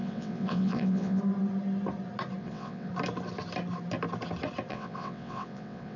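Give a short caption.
Knife slicing cooked lamb shoulder blade chops on a wooden cutting board, with irregular taps and clicks of the blade and metal tongs against the board, over a steady background hum.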